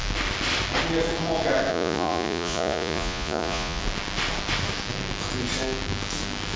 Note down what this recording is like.
Glazier working. Repairing my windows after they were bombarded with hailstones the week before. I think the rhythmic noise pattern in this recording was caused by my wireless router. The recorder stood right next to it.